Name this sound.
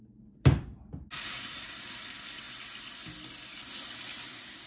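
sizzling oil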